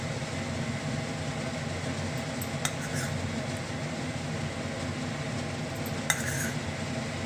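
A few light clinks of a metal spoon against a small bowl and the pan, over a steady mechanical hum.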